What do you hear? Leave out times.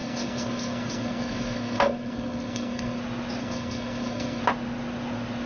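Aerosol spray paint can fired in short hissing bursts, several quick sprays in a row, over a steady low hum. Three sharp knocks come in between.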